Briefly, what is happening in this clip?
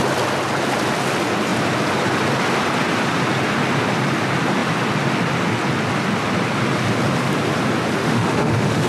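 Small ocean waves breaking and washing in over a rocky shore and shallow reef shelf: a continuous hiss of surf that swells and eases, with about five louder surges as waves break.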